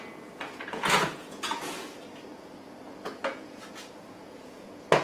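Plastic lid of a Moulinex Companion vegetable-cutter attachment being unlocked and lifted off the steel bowl and handled, giving scattered clacks and knocks, with a louder double knock near the end.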